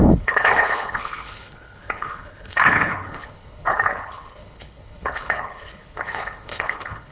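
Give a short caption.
A pomegranate being pulled apart by hand: the rind creaking and tearing, and loose seeds dropping onto a plate with small clicks, in short irregular bursts.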